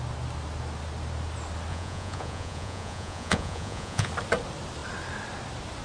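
A few sharp clicks and knocks of guns being handled on a shooting bench, one rifle set down and a carbine picked up, a little past halfway, over a steady low hum.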